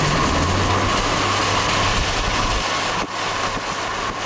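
Steady road and wind noise of a car driving at speed, heard from inside the cabin, with a faint steady whine above it. The engine's low hum fades about three seconds in.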